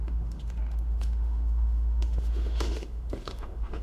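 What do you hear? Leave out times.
Close-miked chewing and crunching of mouthfuls of spicy papaya salad with rice noodles and fresh leucaena seeds.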